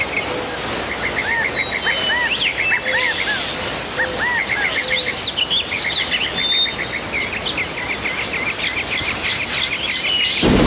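Several birds singing: rapid series of short repeated chirps and arching whistled notes over a steady outdoor hiss. Near the end a sudden loud burst of noise cuts in.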